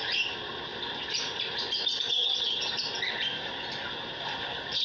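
Small caged birds in a mixed aviary chirping and chattering in quick high bursts that come and go.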